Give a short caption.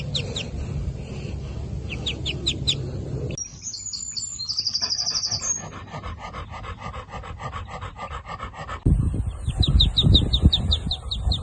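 A Golden Labrador panting, while a brood of ducklings peep in quick runs of high chirps around it.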